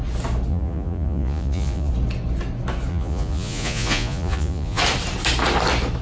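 Paper rustling as a packing slip is picked up and handled, busiest in the last few seconds.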